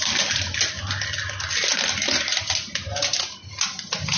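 Chicken broth at a rolling boil in a wide pan, bubbling with rapid, irregular pops and crackles.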